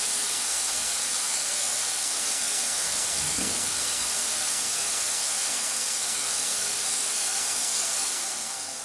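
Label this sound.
paint sprayer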